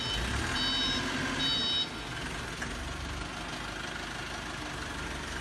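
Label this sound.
reversing alarm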